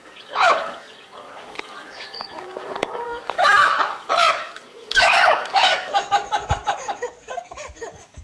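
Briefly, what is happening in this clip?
Domestic hens clucking.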